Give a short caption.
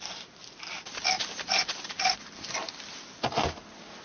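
Scattered clicks, scrapes and knocks of metal being handled: a rust-seized electric motor is clamped in a small metal vise and its stuck shaft is worked with pliers.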